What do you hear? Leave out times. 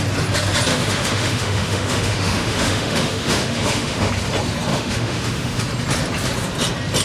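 Double-stack intermodal freight train's well cars rolling steadily past: a continuous loud rumble of steel wheels on rail, with frequent clicks as the wheels cross rail joints.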